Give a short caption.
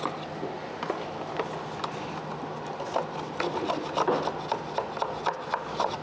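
A metal blade scraping old, crumbled foam filter mesh off a plastic blower-motor intake grille.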